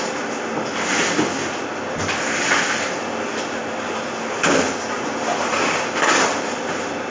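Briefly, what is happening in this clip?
Cardboard packaging being handled on a tile floor.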